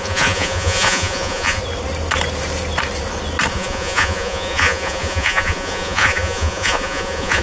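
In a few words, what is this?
hoe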